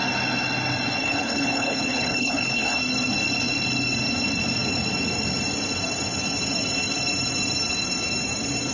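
British Rail Class 700 electric multiple unit rolling slowly along the platform and braking to a stop, several steady high-pitched tones over a low rumble, slowly fading.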